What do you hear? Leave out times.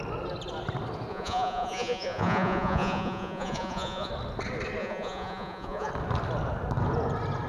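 Volleyball being played on a wooden gym floor: the ball is struck and bounces, shoes squeak, and players call out.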